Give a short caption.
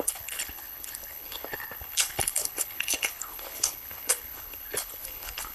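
Close-up mouth sounds of eating pork liver steak with onion rings: wet chewing and smacking, with sharp crunches at irregular intervals.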